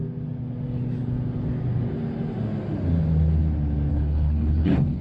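Rollback tow truck's engine running steadily, its pitch stepping lower about three seconds in, with a sharp knock at the start and another near the end.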